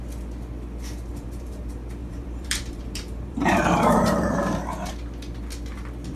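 A dog growling in one short burst of about a second and a half, partway through, during rough play between a Basenji and a Chihuahua puppy. A single light click comes shortly before it.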